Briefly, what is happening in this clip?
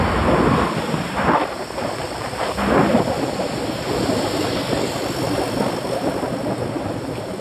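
Wind buffeting the microphone of a camera carried on a moving bicycle.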